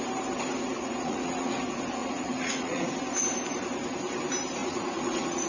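Occasional light clinks of small metal parts and hand tools being handled, over a steady background hum.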